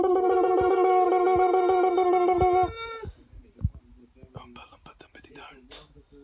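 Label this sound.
male voice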